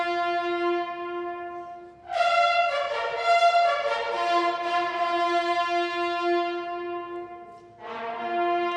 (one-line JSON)
{"title": "Last post at the Menin Gate in Ypres", "date": "2008-05-11 20:00:00", "description": "This daily tribute (performed by a team of local buglers) serves to honour the memory of the soldiers of the British Empire, who fought and died in the immortal Ypres Salient during the First World War.", "latitude": "50.85", "longitude": "2.89", "altitude": "22", "timezone": "Europe/Brussels"}